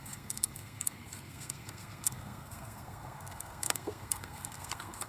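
Small, irregular metal clicks and scrapes from a feeler gauge being worked under a Cummins 6.7 diesel's rocker arm while the valve-lash adjusting screw is turned, setting the lash to a slight drag. A faint low hum runs underneath.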